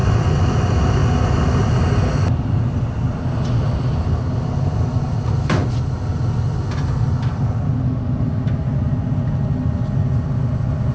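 Gas furnace running with its burners lit and the draft inducer motor on: a steady low rumble, with a faint high whine that stops about two and a half seconds in and a couple of light clicks. It is running normally with no fault code after a new temperature limit control was fitted in the burner box.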